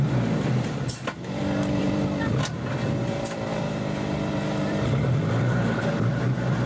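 Off-road competition 4x4's engine revving up and down, then holding at a steady pitch, as the vehicle works in deep mud. A few sharp clicks or snaps come through in the middle.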